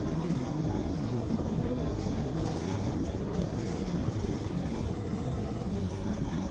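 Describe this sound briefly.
Cabin noise of a LiAZ-5292.22 city bus under way: steady diesel engine hum and road noise.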